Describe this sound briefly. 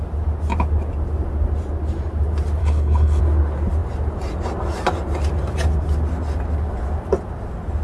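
Dental floss being sawed back and forth through the foam adhesive tape behind a chrome Honda badge: irregular rubbing and scraping with scattered small clicks, over a steady low rumble.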